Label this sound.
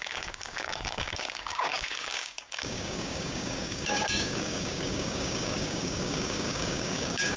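frying pan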